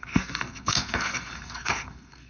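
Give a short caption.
Paper sticker sheets and a clear plastic zipper bag being handled: intermittent rustling and crinkling of paper and plastic with small clicks, and a few louder crackles.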